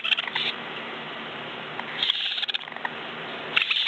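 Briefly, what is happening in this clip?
Baby raccoons crying in short, high cries several times, with faint clicking and rattling from their claws on the wire cage bars.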